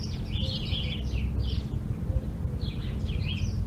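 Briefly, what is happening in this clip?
Small birds chirping in a busy, continuous chatter of quick chirps, faint, over a low steady hum.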